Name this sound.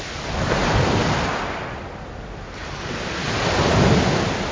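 sea waves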